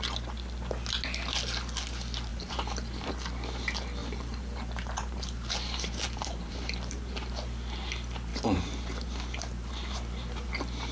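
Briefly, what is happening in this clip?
Close-up chewing of pepperoni pan pizza: wet mouth clicks, lip smacks and the crunch of the crust.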